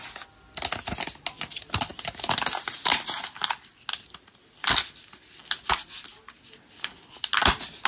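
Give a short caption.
Foil trading-card pack wrapper being torn open and crinkled by hand. Scattered rustles and clicks of handling come first.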